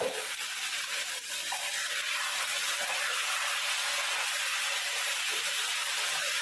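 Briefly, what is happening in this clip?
Chicken pieces in masala sizzling as they fry in a kadai, stirred with a spatula.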